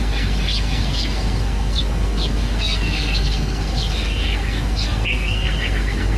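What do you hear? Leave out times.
Male oriental magpie-robin singing.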